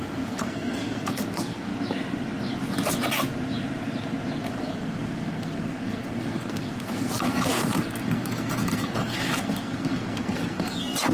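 Cardboard shipping boxes being handled and shifted: a few brief knocks and scrapes, in about four clusters, over a low steady hum.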